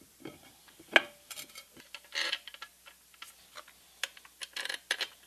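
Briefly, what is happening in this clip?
Irregular metal clicks, clinks and knocks from hand reassembly of a GE electric motor.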